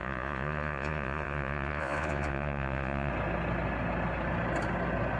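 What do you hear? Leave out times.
McHale V660 round baler running off the tractor's PTO, together with the tractor engine: a steady, even machine hum that the narrator calls quiet as a church mouse.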